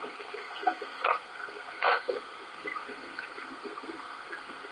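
A few light clicks and taps from a tape measure and a plastic spring terminal being handled on a concrete workbench, the sharpest about two seconds in.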